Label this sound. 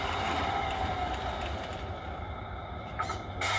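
RC truck sound unit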